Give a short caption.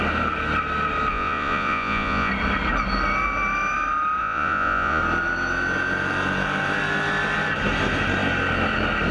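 Race car engine heard from inside the cockpit at race pace.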